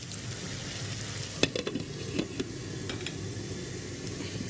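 Minced meat and tomato mixture sizzling in a wok as its last water cooks off. A few sharp knocks and clinks come as a glass lid is set back on the pan, the loudest about one and a half seconds in.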